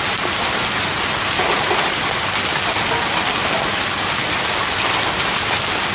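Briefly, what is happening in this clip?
Steady rain falling: an even hiss with a few louder single drops standing out.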